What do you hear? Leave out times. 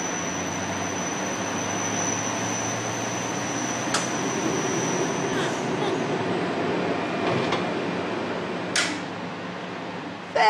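CT scanner running a scan.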